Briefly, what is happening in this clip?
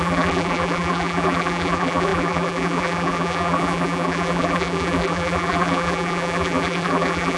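Fruit-processing line machinery running steadily: stainless-steel conveyors and inclined fruit elevators carrying mangoes, a dense, even mechanical din with a constant high whine over it.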